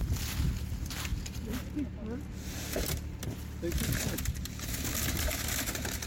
Sound effects > Objects / House appliances
FOLYMisc-Samsung Galaxy Smartphone, CU Tree Wrapper Nicholas Judy TDC
A tree wrapper.